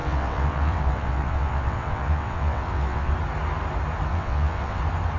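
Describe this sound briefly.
Steady low rumble of background noise with a thin, faint high whine running through it.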